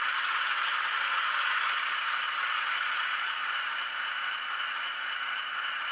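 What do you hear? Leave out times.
Class 40 diesel engine sound from a Zimo DCC sound decoder, played through the small speaker built into an N gauge model locomotive standing still.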